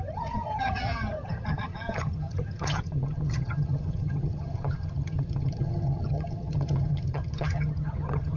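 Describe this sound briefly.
Sea water sloshing and splashing around a camera held at the surface: a steady low rumble with many sharp knocks and splashes.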